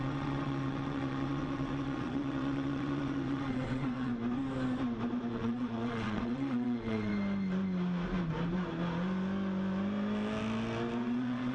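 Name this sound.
car engine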